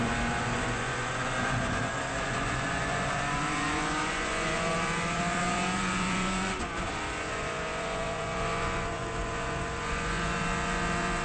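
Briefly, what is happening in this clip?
1972 Datsun 240Z race car's straight-six engine heard from inside the cabin at racing speed.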